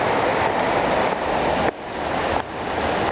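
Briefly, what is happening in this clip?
Fountain jets splashing continuously into a shallow pool, a steady rushing of water.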